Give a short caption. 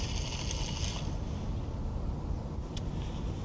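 Steady low rumble of wind and moving river water around a boat, with a few faint clicks and short stretches of higher hiss.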